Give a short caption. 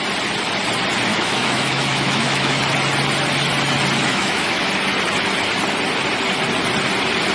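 Floodwater splashing and rushing around a car as it drives through a flooded ford, with wind on the microphone.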